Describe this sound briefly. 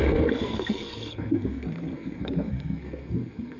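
Scuba regulator exhalations underwater.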